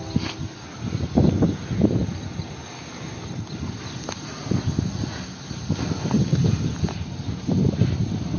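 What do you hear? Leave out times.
Steady low outdoor rumble.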